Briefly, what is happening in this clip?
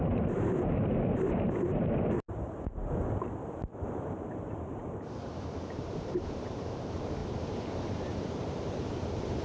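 Loud, steady rush of whitewater and splashing at a weir as kayaks run through it, heard close up. The sound cuts off abruptly and returns several times.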